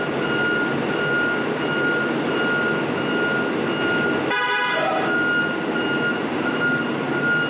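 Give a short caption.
2018 Blue Bird All-American T3 front-engine school bus reversing.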